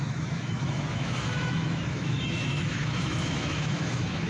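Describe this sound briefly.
Steady low rumble of road traffic or a running vehicle engine.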